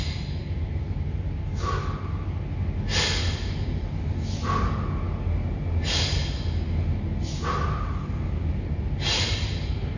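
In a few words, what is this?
breathing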